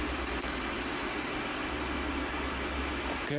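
Pink noise test signal summed with a copy of itself delayed by about 0.1 ms, as from two identical small full-range speakers slightly apart. It is a steady hiss comb-filtered, with narrow gaps cut out of it around 5 kHz and again near the top of the treble.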